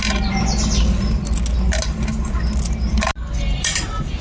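Sharp crackling clicks of small field crabs being cleaned by hand, shells and legs snapped off over an aluminium bowl, with louder cracks about two and three seconds in. After a cut, a knife scrapes at the rough rind of a kadam fruit.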